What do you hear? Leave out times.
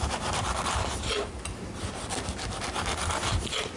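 Kitchen knife cutting segments out of a peeled pink grapefruit on a wooden cutting board: faint, repeated slicing and scraping strokes of the blade through the fruit's membranes, in several bouts with short pauses.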